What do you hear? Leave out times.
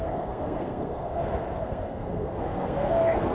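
Wind noise from the airflow of a paraglider in flight, a steady rush and rumble on the microphone.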